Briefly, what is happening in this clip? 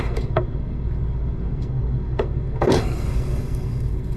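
Soft rubbing and handling noises from hand work on small parts.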